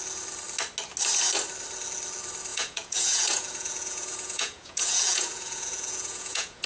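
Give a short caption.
Rotary dial of a Western Electric 233G three-slot payphone being dialled.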